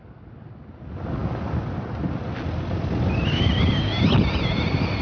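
Wind buffeting the microphone of a phone held out of the window of a moving car: a dense low rush that comes up about a second in. A high, wavering whistling tone joins it over the last two seconds.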